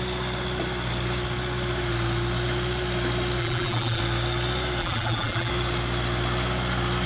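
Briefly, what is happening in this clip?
Kubota M6040SU tractor's diesel engine running steadily under load as it pulls a rotary tiller through flooded paddy mud, growing louder as it comes closer.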